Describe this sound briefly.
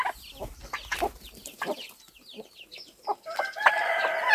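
Chickens clucking throughout.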